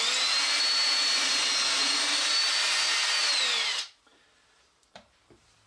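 Ridgid 18V cordless drill boring a 1/4-inch dowel hole through a doweling jig to a drill-collar stop. The motor runs at a steady high whine for about four seconds, then winds down with falling pitch and stops. Two light knocks follow.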